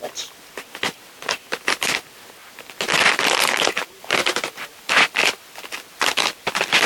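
Plastic candy packaging crinkling quietly in short irregular bursts as it is handled, busiest about three seconds in.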